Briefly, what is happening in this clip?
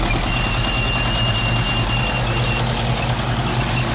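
A column of tanks with their engines running in a steady deep rumble.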